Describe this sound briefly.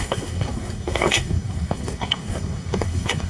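Handling noises at a VW Beetle's front seat rails.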